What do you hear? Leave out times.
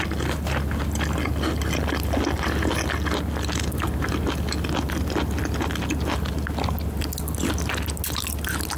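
Close-miked wet chewing of raw fish and sushi rice, with many small irregular mouth clicks and smacks.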